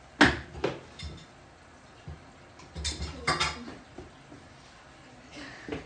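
A series of sharp knocks and clatters from a child slapping a hard plastic folding step stool and running and jumping on a tiled floor. The loudest knock comes about half a second in, and a quicker cluster of knocks follows midway.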